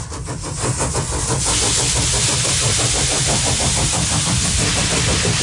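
A small engine running with a rapid, even beat, fading in at the start, with a hiss joining about one and a half seconds in.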